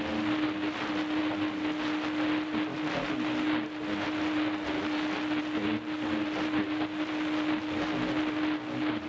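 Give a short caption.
Weak shortwave AM signal on a Tecsun PL-310ET portable receiver's speaker: a steady wash of static hiss with a constant low whistle underneath, the station's programme buried in the noise.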